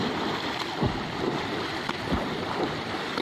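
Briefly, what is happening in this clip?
River water rushing steadily over a shallow stony bed, with a few water splashes and low thuds along the way.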